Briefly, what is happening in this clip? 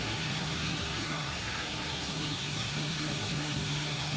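Sawmill running with a steady low drone from its drive while a log on the carriage is fed through the saw.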